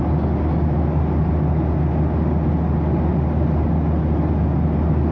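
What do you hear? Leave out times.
Steady cabin drone of a Boeing 737-800 in cruise.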